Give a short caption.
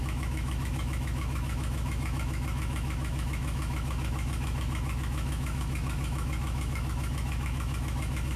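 5.7-litre Hemi V8 on an engine run stand, just started and running at a steady idle. It is pretty noisy, exhausting only through short pipes with catalytic converters.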